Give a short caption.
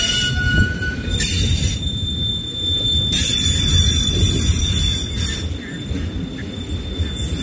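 Freight train of autorack cars rolling past, its wheels squealing in steady high-pitched tones over a low rumble of wheels on rail.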